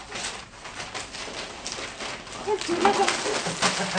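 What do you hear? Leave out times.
Gift-wrapping paper and tissue paper rustling and crinkling as gifts are wrapped by hand, with quick crackles throughout.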